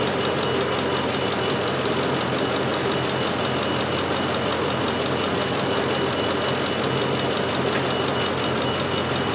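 Gasoline pickup truck engine idling steadily, heard up close under the open hood, with a faint steady high whine running through it.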